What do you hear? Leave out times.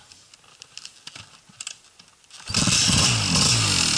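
Light clicks and rustling.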